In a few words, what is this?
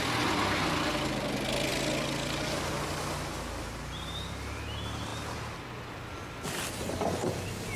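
car engine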